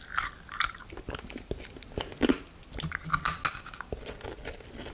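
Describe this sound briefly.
A hard candy cane crunched and chewed in the mouth close to the microphone.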